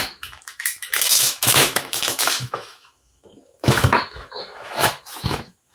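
Thin plastic takeaway bag crinkling and crackling in quick, uneven bursts as it is crumpled and pulled off a cardboard food box, with a thump about three and a half seconds in.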